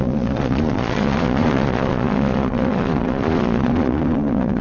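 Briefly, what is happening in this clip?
A vehicle running down a road.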